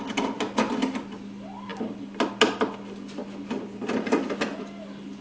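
Phillips screwdriver backing out the rear screws of a Gaggia Classic espresso machine's top lid: a string of small, irregular clicks and scrapes as the screws turn in the metal, over a steady low hum.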